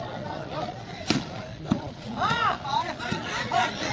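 Sharp smacks of hands striking a volleyball during a rally, the loudest about a second in and a few more later, amid the shouting voices of players and crowd.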